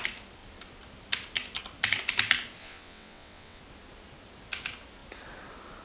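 Computer keyboard being typed on in short bunches of keystrokes with pauses between them. The busiest run comes about one and a half seconds in, and a shorter one near the end.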